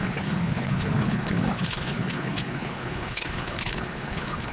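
A run of small sharp clicks and taps of phone parts being handled: the plastic frame, board and battery assembly of a Realme C2 smartphone being pulled apart during disassembly. A steady low rumble of traffic and voices runs underneath.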